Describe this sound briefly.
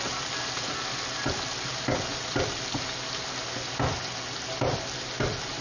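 Tomato sauce hitting hot oil and fried pork rinds in a skillet sizzles loudly at once, the hiss slowly dying down.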